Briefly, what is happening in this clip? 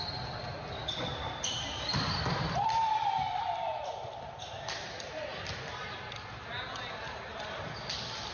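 Indoor volleyball rally on a hardwood court: sharp hits of the ball and short sneaker squeaks, with players calling out.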